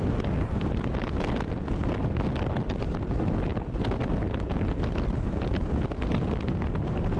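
Steady wind and road noise of a Peugeot 206 on the move, heavy and rumbling on the small camera's microphone, with frequent light crackles.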